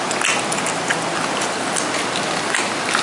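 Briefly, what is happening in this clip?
Close-up chewing of crumbed fried chicken chop.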